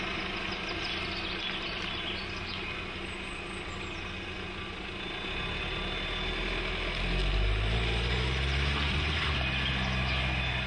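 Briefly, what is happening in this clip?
Jeep Cherokee's four-cylinder 2.2-litre turbodiesel running at low revs.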